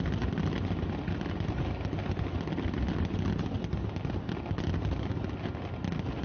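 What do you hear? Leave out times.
Fireworks display: a dense, continuous barrage of aerial shell bursts, booms and crackle.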